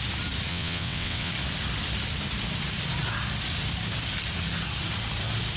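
Steady outdoor ambience: an even hiss with a low rumble underneath, and a few faint, short high calls around the middle.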